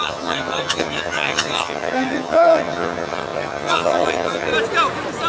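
Several people's voices calling out and chattering across a ball field, overlapping one another, with a couple of sharp knocks about a second in.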